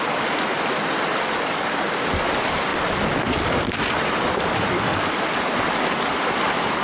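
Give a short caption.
Steady rush of creek water mixed with falling rain.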